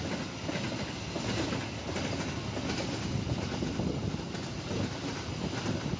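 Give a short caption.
Diesel-hauled freight train passing close.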